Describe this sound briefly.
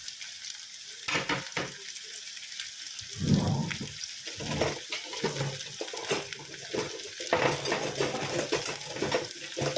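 Chopped onion, green chillies and curry leaves sizzling in hot oil in a pan, with a utensil stirring, scraping and tapping against the pan.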